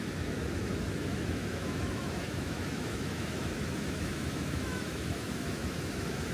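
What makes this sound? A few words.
ocean waves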